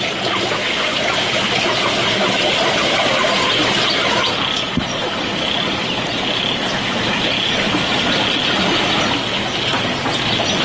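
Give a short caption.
Steady outdoor wash like running water.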